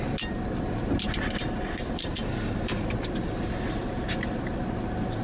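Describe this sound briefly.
Car idling, a steady low hum heard from inside the cabin.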